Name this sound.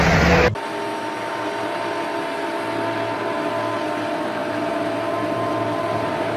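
bulldozer engine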